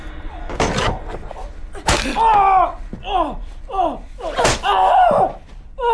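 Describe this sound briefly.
Film sound of a violent struggle: a series of heavy thuds and smacks at irregular spacing, mixed with a person's pained groans and cries.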